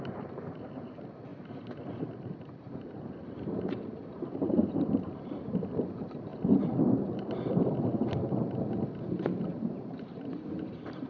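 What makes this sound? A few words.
thunder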